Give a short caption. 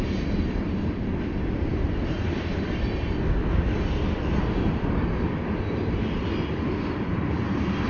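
Union Pacific freight train's cars rolling past in a steady rumble of wheels on rail, with clickety-clack from the rail joints.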